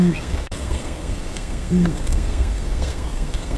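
Southern ground hornbill giving two short, deep booming notes about two seconds apart, over faint background noise and tiny high chirps of small birds or insects.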